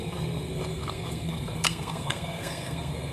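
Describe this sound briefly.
A person chewing a mouthful of kebab wrap close to the microphone, with a few scattered wet mouth clicks over a steady low hum.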